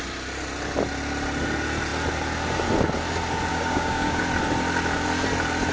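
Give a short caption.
Motorcycle engine running steadily under load, heard from the pillion, as the bike climbs a steep, stony dirt track.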